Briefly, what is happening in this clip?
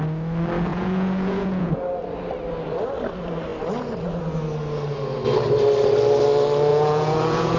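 Nissan R90CK's twin-turbo V8 race engine at speed, heard from the cockpit.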